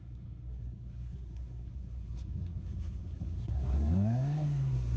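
A car engine idles low and steady, then almost four seconds in it is revved hard, its pitch climbing and falling.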